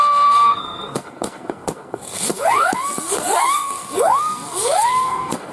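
'Crying Wolf' firework battery firing whistling shots. A steady whistle stops about a second in, and sharp cracks follow. Then several rising whistles overlap one another, and a steady whistle starts again near the end.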